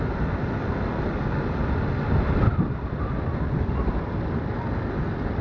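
Steady rumbling road noise of a motorcycle riding through city traffic, picked up by the rider's camera, with a short knock about halfway through.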